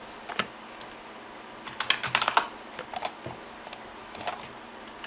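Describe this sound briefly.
Typing on a computer keyboard in five quick bursts of keystrokes, with a few single clicks between them.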